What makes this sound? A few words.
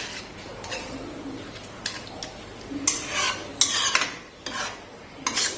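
stirring spatula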